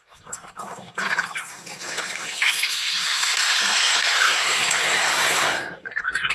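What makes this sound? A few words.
air blow gun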